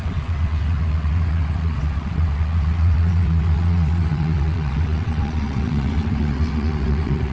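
Steady low rumble, with the faint whine of an Axial SCX24 micro crawler's small electric motor and gears as it crawls slowly up a tree root, the whine clearest in the middle of the stretch.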